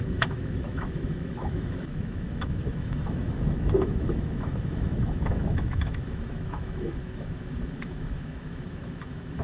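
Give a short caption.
Steady low rumble of wind and water on a small boat out on open water, with scattered light clicks and taps from handling fish and fishing tackle.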